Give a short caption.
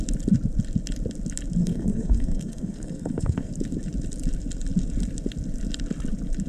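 Underwater ambience on a reef.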